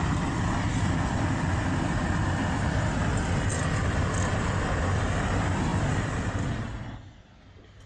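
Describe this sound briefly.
Hose-fed gas torch burning with a loud, steady roar as its flame singes offal on a wire grill.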